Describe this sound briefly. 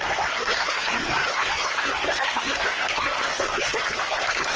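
Steady bubbling and trickling of aquarium water, a dense even patter of small splashes with no change throughout.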